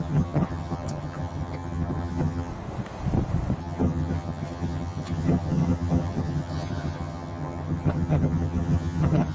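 Wind blowing across the camcorder's microphone in uneven low gusts.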